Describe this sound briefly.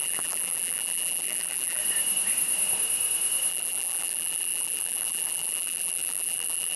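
Crickets trilling steadily at night in two unbroken high pitches, one shrill and one very high. A few faint clicks sound over it.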